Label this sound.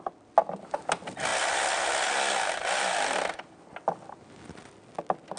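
power tool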